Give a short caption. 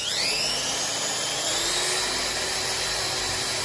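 Cordless drill with a twist bit boring into a wooden board.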